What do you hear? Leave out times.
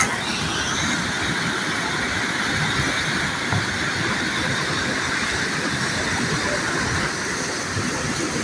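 Steady rushing noise of a river running high.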